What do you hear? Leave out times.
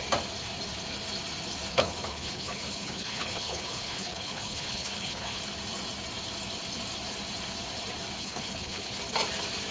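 Food sizzling in a frying pan, a steady hiss that starts suddenly, with a few sharp clinks of a utensil against the pan.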